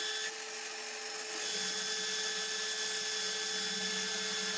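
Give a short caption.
Pillar drill running at a steady pitch, spinning an oak bottle-opener blank on a bolt-and-plate jig while sandpaper is held against it; the sanding sound eases off and comes back a few times.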